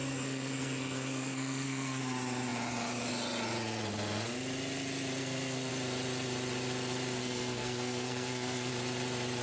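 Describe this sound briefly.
A Stihl MS880 two-stroke chainsaw with a 64-inch bar, mounted in a chainsaw mill, runs under load as it rips a slab through an oak trunk.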